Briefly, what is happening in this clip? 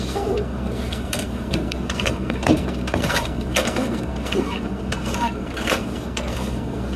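Vintage Singer slant-shank sewing machine worked slowly by hand at the handwheel on a zigzag stitch, its needle and mechanism giving irregular clicks and knocks as it sews a button on through a button foot, over a steady low hum.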